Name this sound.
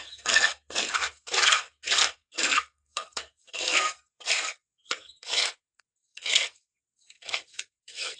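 trowel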